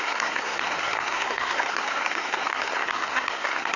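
Crowd applauding steadily, with one person's sharper, louder claps close to the microphone standing out, about two to three a second.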